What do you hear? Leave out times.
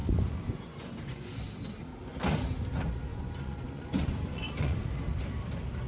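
An automated side-loader recycling truck with a natural-gas (CNG) engine runs steadily while its lifting arm tips a recycling cart into the hopper.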